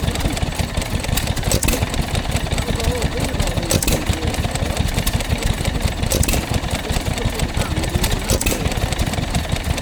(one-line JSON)
{"title": "Welburn, York, UK - john deere model e 1938 ...", "date": "2022-07-26 12:35:00", "description": "john deere model e 1938 stationary engine ... petrol ... 1 and half hp ... used for water pump ... corn shellers ... milking machine ... washing machine ... sheep shearing ...", "latitude": "54.26", "longitude": "-0.96", "altitude": "47", "timezone": "Europe/London"}